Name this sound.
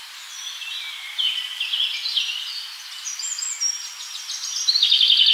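bird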